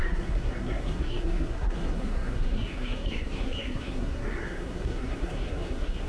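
Outdoor birdsong: a few short, sharp chirps about half a second in and a quick run of falling notes about two and a half seconds in, over a steady low rumble.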